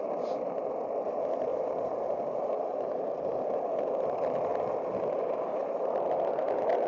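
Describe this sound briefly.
Skateboard wheels rolling over rough asphalt: a loud, steady rumble with scattered small ticks and clacks from pebbles and pavement cracks.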